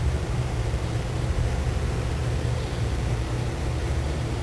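Large power-plant machinery running with a loud, steady low drone and a faint even throb.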